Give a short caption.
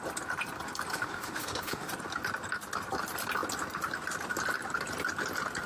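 Hail and heavy rain pelting the vehicle, heard from inside: a dense, irregular patter of hard impacts over a steady hiss.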